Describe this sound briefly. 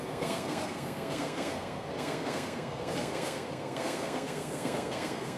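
Long freight train passing at speed.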